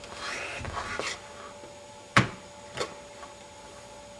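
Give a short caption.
Hands rubbing and handling a wooden test rig.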